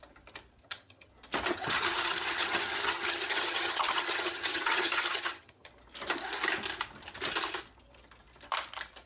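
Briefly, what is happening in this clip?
Hornady case feeder running, 9mm brass cases clattering in its hopper over a steady motor hum, with the Hornady Lock-N-Load AP progressive press being cycled.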